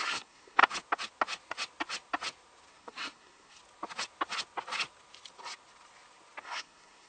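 Hand plane taking quick, short strokes along a hardwood edge cap glued onto plywood, trimming the overhang flush: a fast, irregular run of brief shaving swishes that thins out over the last couple of seconds.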